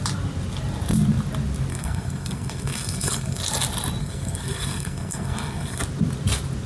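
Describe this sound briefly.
Thick orange slime being stretched and torn apart by hand, giving faint, scattered pops and crackles.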